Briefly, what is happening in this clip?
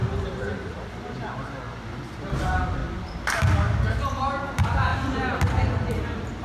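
A basketball bouncing on a gym floor.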